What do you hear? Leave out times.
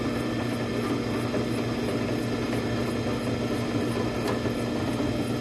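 Drill press running steadily with a low hum, its Delta hollow-chisel mortising bit being plunged into yellow pine to cut a mortise.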